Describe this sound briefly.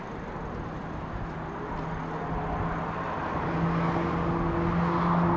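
Steady road and traffic noise heard while riding, with a rush of wind on the microphone.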